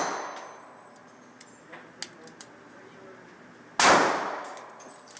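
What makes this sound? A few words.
gunshot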